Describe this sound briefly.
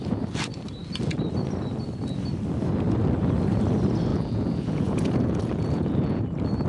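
Wind buffeting the camera microphone.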